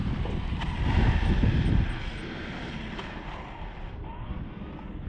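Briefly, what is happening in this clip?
Stretched Hobao VTE2 RC car's three TP brushless motors on an 8S battery whining under power on a speed run, the pitch sliding up and down.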